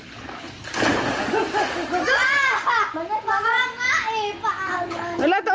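A splash of pool water about half a second in, followed by children's high-pitched voices calling out.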